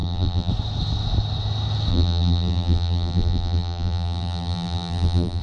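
New Holland CX740 combine harvester running under load while harvesting barley: a steady engine drone with a steady high whine above it and irregular low rumbling.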